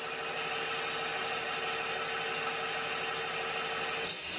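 BMW M57 straight-six turbodiesel idling at the tailpipe of an exhaust with only a small rear silencer, with a steady high whine over it. Near the end the throttle is blipped and the engine revs up, the pitch rising sharply.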